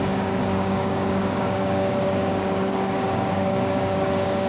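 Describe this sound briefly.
Steady hiss of compressed air from a spray gun spraying hydrochrome solution, over a constant machine hum of a few steady tones.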